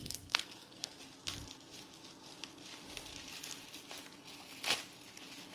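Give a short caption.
Plastic bubble wrap crinkling and rustling as it is pulled off a small circuit-board panel, with scattered sharp crackles.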